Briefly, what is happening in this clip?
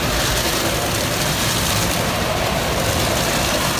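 Automatic rollover car wash gantry at work, its rotating brushes scrubbing a car under spraying water.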